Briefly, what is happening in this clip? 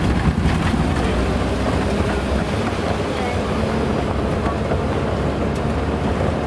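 Tour vehicle's engine and drivetrain running while the vehicle drives over a dirt track: a steady low drone with a whine that slowly rises and falls as the speed changes, and frequent knocks and rattles over bumps.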